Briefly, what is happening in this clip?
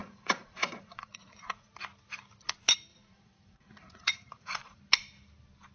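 Steel spoon stirring and scraping damp detergent powder in a glass bowl, clinking against the glass in quick, irregular strikes.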